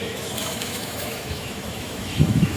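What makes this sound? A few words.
bird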